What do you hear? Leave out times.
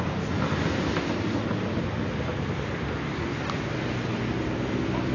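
BMW M cars driving out past one after another.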